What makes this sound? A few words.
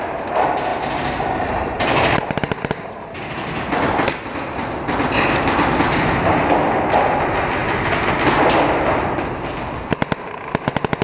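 paintball marker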